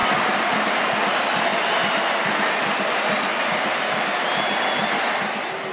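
Stadium crowd cheering and applauding after a goal, a steady noise of many voices and hands that slowly dies down.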